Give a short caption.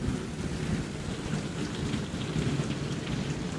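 Fountain water spraying and splashing down close by: a steady, rain-like hiss over a strong low rumble.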